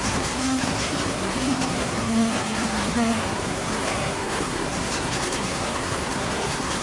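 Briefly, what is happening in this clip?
Carbon pencil scratching lightly on drawing paper in quick, faint shading strokes.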